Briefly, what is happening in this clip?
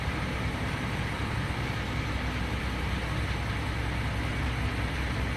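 Boat engine idling: a steady low hum that does not change.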